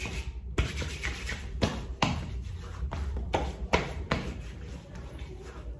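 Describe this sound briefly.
Hands rubbing post-shave balm into freshly shaved skin on the face, a series of short rubbing strokes of palms against skin.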